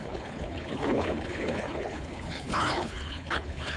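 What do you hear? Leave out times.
Several short, harsh squawks from a white egret that is caught on a fishing line and being handled, over a steady low rumble of wind and water.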